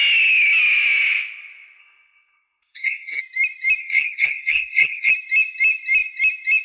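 Bird of prey calls: a long, hoarse scream that falls in pitch and fades. After a short pause comes a rapid, even series of short, high piping calls, about four a second, which stops shortly before the end.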